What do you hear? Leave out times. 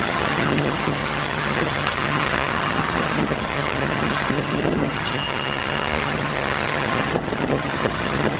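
Wind buffeting the microphone over the steady hiss and rumble of city street traffic below.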